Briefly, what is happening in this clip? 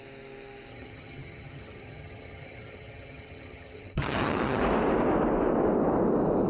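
A steady low hum.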